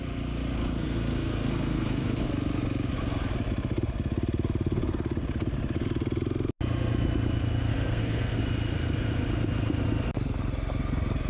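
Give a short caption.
Honda CRF250L's single-cylinder four-stroke engine running at an easy, steady pace as the motorcycle is ridden along a forest road.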